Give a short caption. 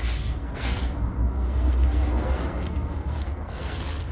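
Paper towel rustling and crinkling as an oil-soaked filter element and its plastic housing are wiped by hand.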